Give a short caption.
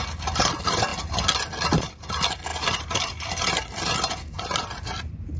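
Metal bow rake scraping and dragging loose gravel over dirt, the stones clinking and rattling in repeated strokes.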